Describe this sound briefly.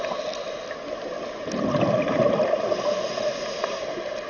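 Underwater sound of a scuba diver's exhaled bubbles gurgling past the camera in three long rushes, over steady background water noise with scattered sharp clicks.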